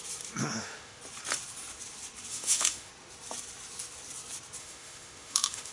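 About half a dozen short crinkles and light clicks of handling: a paper shop towel rubbed around an aluminium foil pie pan, and small steel ball bearings shifting in a plastic pill bottle.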